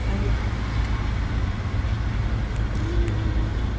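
Steady low road-and-engine rumble heard from inside a car being driven.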